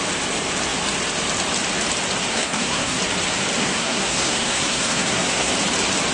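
Very heavy rain pouring down steadily, splashing onto a wet lane and standing water.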